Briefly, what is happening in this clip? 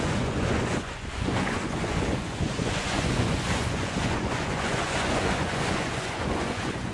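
Wind buffeting the microphone over the rushing and splashing of the bow wave along the hull of an X-99 keelboat sailing fast downwind, swelling and easing with the gusts and waves.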